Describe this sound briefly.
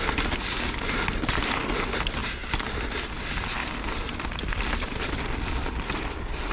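Mountain bike tyres rolling fast over a dirt and gravel trail, a steady rumble with frequent sharp clicks and knocks from stones and bumps under the wheels and rattling from the bike.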